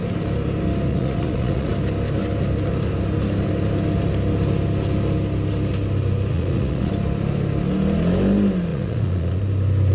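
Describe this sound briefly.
Polaris General side-by-side's engine running under way on a rough dirt trail, heard from inside the cab.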